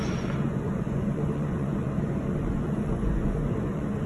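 Steady low background hum, even throughout, with no distinct sounds on top of it.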